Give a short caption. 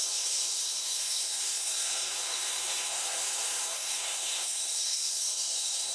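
Electric sanders working wood. A bench belt sander grinds a pine block with a steady rasping run.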